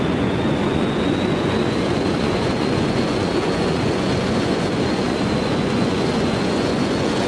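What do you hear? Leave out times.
Dacia Logan car driving along a road: steady engine and road noise.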